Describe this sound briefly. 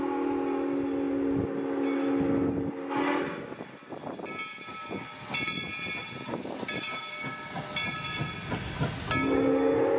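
Steam locomotive No. 97 departing. A bell clangs in a steady rhythm over the engine's noise.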